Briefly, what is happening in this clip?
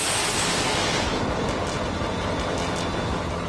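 Steelworks machinery din: a loud, steady industrial noise.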